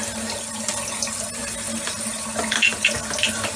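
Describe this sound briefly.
A few faint clicks.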